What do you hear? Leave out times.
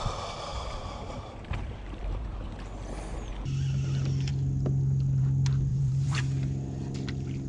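Knocks and clunks from a MotorGuide trolling motor's shaft and mount being handled.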